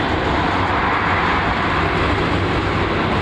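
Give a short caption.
Boeing 737 jet engines giving a loud, steady, even roar as the airliner rolls down the runway after touchdown.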